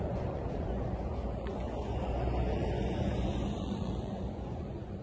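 Steady rumble of vehicle engines, swelling a little in the middle, with the voices of people talking underneath.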